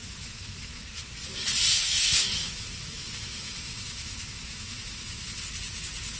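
A brief rustling swish about one and a half seconds in, as a sheet of drawing paper is slid and turned on a desk. Otherwise only a faint, steady hiss.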